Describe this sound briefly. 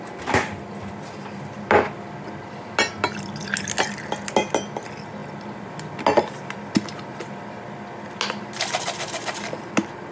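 Small hard objects clinking and clattering as they are handled and set down.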